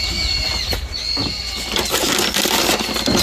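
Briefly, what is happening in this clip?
A dog gnawing a hard chew: irregular sharp clicks and crunches.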